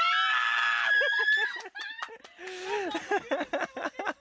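A young woman's high-pitched scream of joy, held for over a second, then breaking into short bursts of excited laughter and squeals.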